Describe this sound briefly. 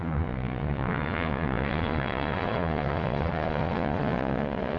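Twin-engine jet airliners passing low on landing approach, a Boeing 777-200ER first: steady jet engine noise with whining tones that slowly fall in pitch.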